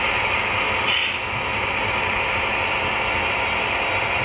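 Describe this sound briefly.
Model freight train's cars rolling past on the layout track, with a steady high whir of wheels on rail and the running locomotive.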